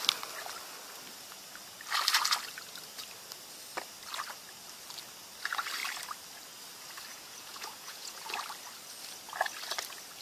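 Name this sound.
water sloshing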